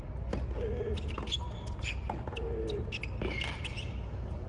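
Tennis ball struck by racquets during a point on a hard court, a run of sharp pops, the loudest about one and two seconds in, over a low steady crowd rumble.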